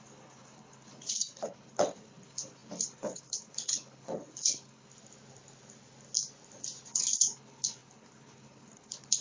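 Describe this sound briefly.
AniOne Snackball, a plastic treat ball holding dry cat food, clicking and rattling in irregular spurts as cats paw and nose it along a wooden floor. It comes in three bursts of quick knocks, with short quiet gaps between.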